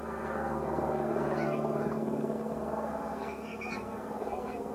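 Piper PA-46 single-engine propeller aircraft flying overhead, its steady engine and propeller drone swelling about a second in and easing off again toward the end.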